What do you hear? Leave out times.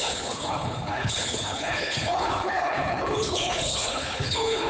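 Basketball bouncing on a hardwood gym floor amid players' and spectators' voices, echoing in a large hall.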